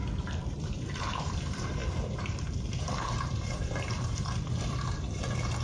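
Water pouring from an electric kettle into a pressure cooker pot, a faint steady splashing stream.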